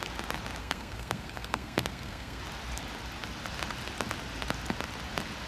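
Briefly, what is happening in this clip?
Rain falling close to the microphone.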